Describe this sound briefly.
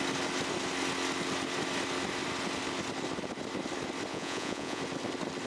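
Small outboard motor on an inflatable boat running steadily under way.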